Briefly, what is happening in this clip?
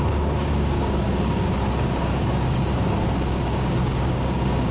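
Cessna 172's piston engine and propeller droning steadily, heard inside the cockpit while the plane flies the downwind leg of the traffic pattern.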